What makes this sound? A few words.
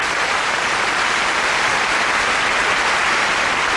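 applause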